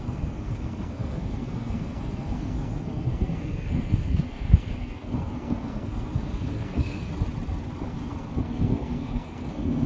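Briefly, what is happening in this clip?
Street traffic heard from a moving vehicle: a steady low road rumble.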